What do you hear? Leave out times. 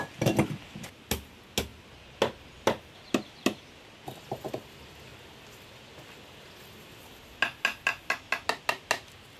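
Hard knocks and clatter of stones and bamboo being handled during shelter building.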